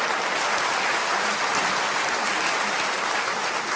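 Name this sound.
applause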